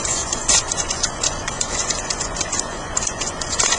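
Glossy trading cards being handled and flipped through by hand: a run of light clicks and ticks as the cards slide and snap against each other, with sharper snaps about two-thirds of a second in and just before the end.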